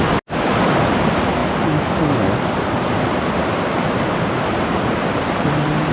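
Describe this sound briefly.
A river rushing over rocks, a loud steady roar of water.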